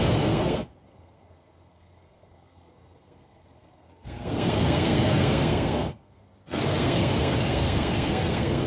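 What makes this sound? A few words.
balloon burner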